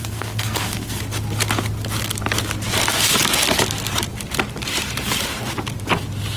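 Sheets of tracing paper and carbon paper rustling and crinkling under the hands that hold them down, with irregular pencil strokes scratching across the paper as a drawing is traced.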